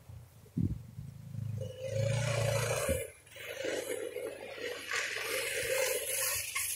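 Arctic Cat ZR 120 youth snowmobile's small four-stroke engine running faintly, a wavering drone that swells and fades and dips briefly about three seconds in.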